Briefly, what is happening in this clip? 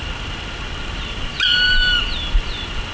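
Black woodpecker calling.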